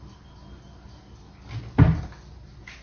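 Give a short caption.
About six separate sharp knocks and clunks, spaced irregularly, from kitchen things being handled and set down.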